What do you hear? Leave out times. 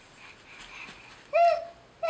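An infant making short high-pitched squeals.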